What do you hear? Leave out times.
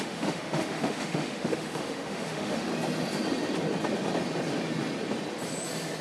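Freight train of tank cars rolling past close by: a steady rumble of wheels on rail, with clacks as the wheels cross rail joints.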